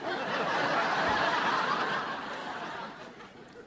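Sitcom studio audience laughing at a punchline, swelling quickly and then fading away over about three seconds.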